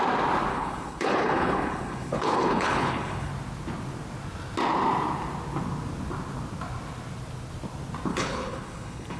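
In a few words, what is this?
tennis racket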